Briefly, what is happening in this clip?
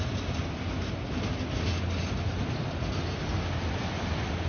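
Freight train of enclosed autorack cars rolling past: a steady rumble of steel wheels on the rails, with faint scattered clicks.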